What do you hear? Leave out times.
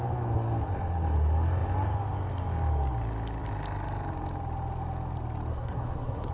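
Snowmobile engine running underway.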